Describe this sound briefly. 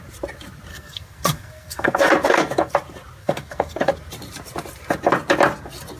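Scattered clicks, knocks and rattles of hand-tool and part handling in a cramped engine bay, as the clutch master cylinder is worked loose from behind the brake master cylinder.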